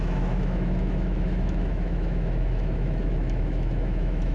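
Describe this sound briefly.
FSO Polonez Truck pickup heard from inside the cab while driving at a steady speed. Its 1.6-litre petrol engine and the tyres make a loud, even drone.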